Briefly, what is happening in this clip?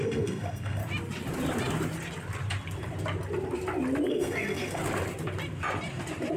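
Domestic pigeons cooing over and over, low and throaty.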